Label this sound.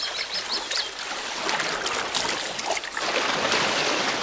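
water splashing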